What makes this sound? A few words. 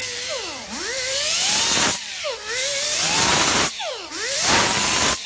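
air grinder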